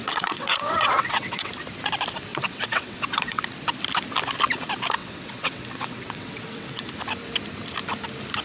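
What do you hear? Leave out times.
Chickens pecking crumbled cake from an aluminium foil pan: scattered sharp taps of beaks on the food and foil, with a few short clucks.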